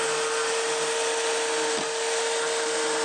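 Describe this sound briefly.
Bauer 16-inch chainsaw running steadily without cutting, a high steady whine that wavers slightly in pitch.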